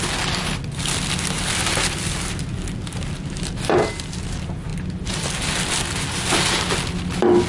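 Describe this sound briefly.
Tissue paper rustling and crinkling in bursts as it is handled.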